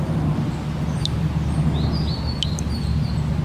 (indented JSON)
{
  "title": "St. Elisabeth Kirchhof II, Wollankstraße, Berlin, Deutschland - St. Elisabeth Kirchhof II, Wollankstraße, Berlin - siren, dripping tap, wind in the trees, birds and airplanes",
  "date": "2012-10-13 11:45:00",
  "description": "St. Elisabeth Kirchhof II, Wollankstraße, Berlin - siren, dripping tap, wind in the trees, birds and airplanes. Although it is relatively quiet in this graveyard, there is literally no place in Soldiner Kiez without aircraft noise from Tegel airport.\n[I used the Hi-MD-recorder Sony MZ-NH900 with external microphone Beyerdynamic MCE 82]\nSt. Elisabeth Kirchhof II, Wollankstraße, Berlin - Sirene, tropfender Wasserhahn, Wind in den Bäumen, Vögel und Flugzeuge. Obwohl es auf dem Friedhof vergleichsweise still ist, gibt es im Soldiner Kiez buchstäblich keinen Ort, der von Fluglärm verschont bleibt.\n[Aufgenommen mit Hi-MD-recorder Sony MZ-NH900 und externem Mikrophon Beyerdynamic MCE 82]",
  "latitude": "52.56",
  "longitude": "13.39",
  "altitude": "45",
  "timezone": "Europe/Berlin"
}